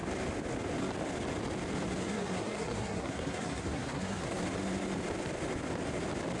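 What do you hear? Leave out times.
Ride noise of a Suzuki Burgman 400 maxi-scooter, its single-cylinder engine and the wind played back at high speed: a dense, steady rushing roar with faint wavering engine tones.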